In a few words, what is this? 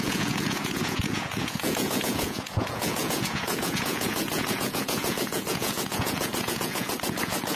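gunfire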